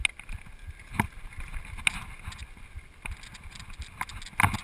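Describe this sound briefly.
Downhill mountain bike ridden fast over a bumpy dirt trail: tyres rolling on dirt and gravel with a low rumble, and the chain and frame rattling, with many sharp knocks over the bumps.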